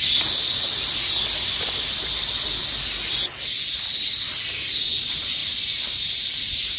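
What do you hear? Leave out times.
Steady, high-pitched chorus of forest insects.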